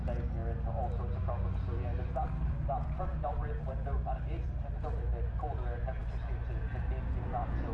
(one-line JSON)
{"title": "Silverstone Circuit, Towcester, UK - british motorcycle grand prix ... 2021", "date": "2021-08-27 14:10:00", "description": "moto grand prix free practice two ... maggotts ... dpa 4060s to MixPre3 ...", "latitude": "52.07", "longitude": "-1.01", "altitude": "158", "timezone": "Europe/London"}